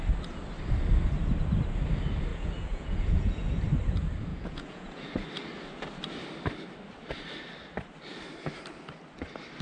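A hiker panting heavily while climbing a steep, muddy dirt trail, with his footsteps coming as regular short impacts about one and a half a second in the second half. A low rumble of wind on the microphone is heard in the first half.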